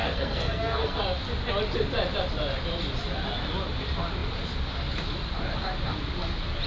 臺南公園, Tainan City - in the Park
Old man chatting, Distant child game area
Tainan City, Taiwan, 18 February, ~17:00